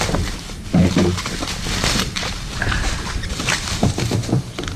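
Bubble wrap and plastic packaging crinkling and rustling as it is torn open and a boxed action camera is pulled out of it, with irregular crackles and handling bumps.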